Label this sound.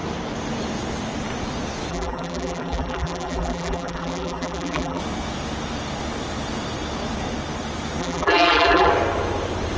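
train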